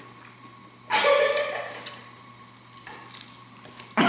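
A person eating with a full mouth: a short, muffled vocal sound about a second in and another voice sound starting near the end, with faint chewing between.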